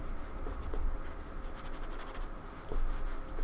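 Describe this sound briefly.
A paintbrush stroking acrylic paint onto a card surface.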